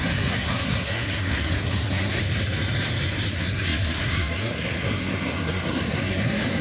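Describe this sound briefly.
Freight train of Herzog ballast hopper cars rolling past close by, a loud steady rumble and rattle of steel wheels on the rails.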